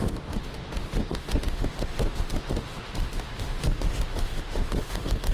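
Footsteps of a person walking along a dirt trail and down its steps, a steady run of short scuffs and knocks at about two to three steps a second.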